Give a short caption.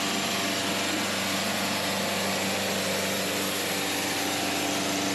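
Wood-Mizer LT70 bandsaw mill running steadily.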